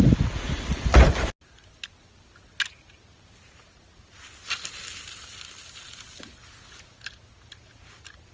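Wind buffeting the microphone, then an SUV's rear hatch slammed shut with a single thud about a second in. The sound then cuts out to near silence, broken only by a few faint clicks.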